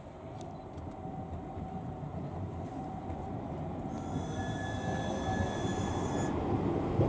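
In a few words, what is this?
tram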